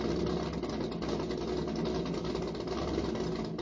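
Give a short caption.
1998 C5 Corvette's LS1 V8, fitted with a big aftermarket camshaft and still untuned, firing up from a cold start and running at idle. The idle rises and falls unevenly, with several brief dips.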